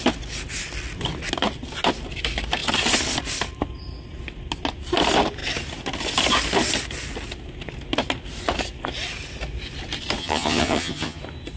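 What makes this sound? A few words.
blister packaging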